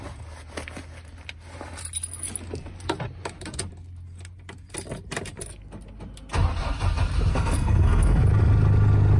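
Keys rattling and clicking in the ignition of a DAF 7.5-ton truck. About six seconds in, its diesel engine cranks and starts, then settles into a steady idle.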